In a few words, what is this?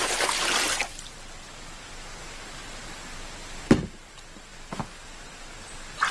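pouring water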